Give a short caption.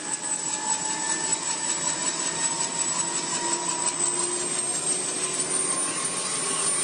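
Kaman K-MAX helicopter's turboshaft engine spooling up on the ground as the intermeshing rotors gather speed.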